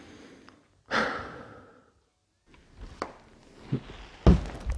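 Scattered knocks and thuds of footsteps and objects bumped among floor debris, with a sharp rushing noise about half a second in that fades over about a second.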